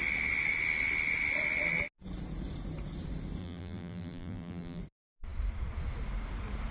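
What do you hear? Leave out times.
Night chorus of crickets and other insects.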